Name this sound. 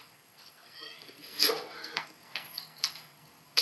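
tiles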